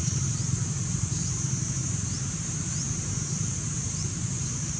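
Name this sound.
insects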